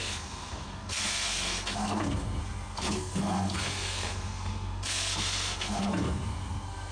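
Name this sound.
stamping press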